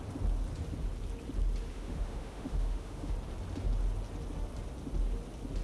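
Heavy rain pelting a car's windshield and roof, heard from inside the moving car, with a low rumble that swells about once a second.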